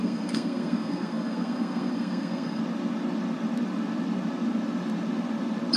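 A steady low hum with a couple of faint clicks near the start. About five and a half seconds in, a bright ringing chime tone starts suddenly and holds.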